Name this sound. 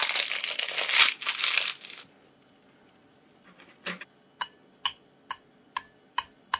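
chopsticks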